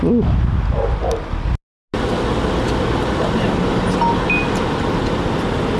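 A brief "ooh" over outdoor wind noise, then after a sudden cut, a small car driving: steady road and engine noise heard from inside the cabin.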